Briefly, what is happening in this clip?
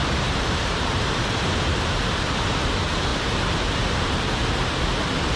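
Oshinkoshin Falls, a large waterfall, pouring steadily: an even, unbroken rush of falling water.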